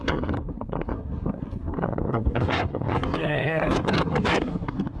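Strong wind buffeting the microphone in uneven gusts. About three and a half seconds in comes a short, wavering, high-pitched call.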